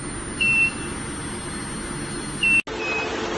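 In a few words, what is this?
alarm buzzer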